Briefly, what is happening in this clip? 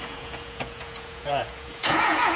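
Chevrolet Chevy 500's 1.6 four-cylinder engine being cranked by the starter in two short bursts.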